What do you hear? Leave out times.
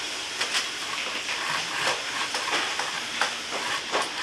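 Industrial post-bed sewing machine stitching a leather boot upper: runs of rapid needle clicking that stop and start as the leather is turned, over a steady hiss.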